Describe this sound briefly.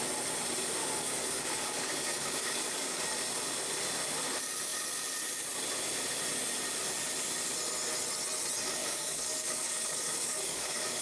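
Homemade band saw running and cutting through a knife-handle block of ox horn and wood.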